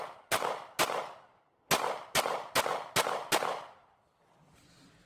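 Ruger SR9C 9mm pistol firing eight shots: three about half a second apart, then after a short pause five more in quicker succession.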